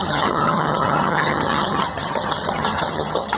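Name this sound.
parrot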